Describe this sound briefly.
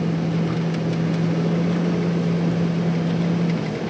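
Cabin noise inside a 2002 Jeep Wrangler TJ driving on a snow-covered road: a steady low engine drone that swells and fades in stretches over a constant haze of tyre and wind noise.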